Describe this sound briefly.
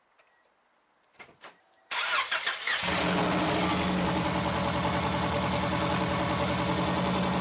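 Turbocharged Subaru EJ22 flat-four engine running.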